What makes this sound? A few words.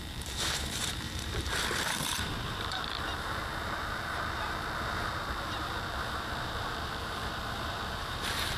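straw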